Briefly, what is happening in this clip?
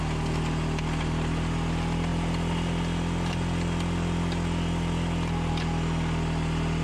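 Honda Rancher ATV's single-cylinder engine running steadily under load while its front-mounted blade pushes snow.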